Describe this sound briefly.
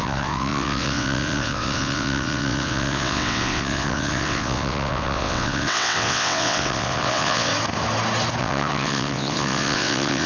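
A 1000 hp Nissan S15 Silvia drift car on track, its engine revving up and dropping back again and again through the drifts, with tyre squeal.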